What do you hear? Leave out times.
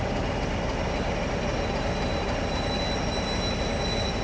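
Diesel locomotive engines running with a loud, steady drone.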